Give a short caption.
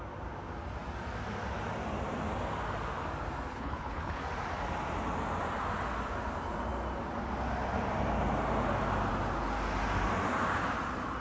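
Road traffic.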